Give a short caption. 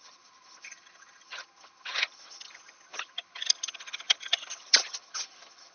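Scattered light metallic clicks and clinks of bolts and hand tools being handled while jacking-rail bolts are threaded by hand into a car's underbody.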